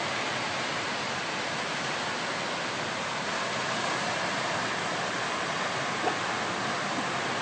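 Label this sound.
ambient noise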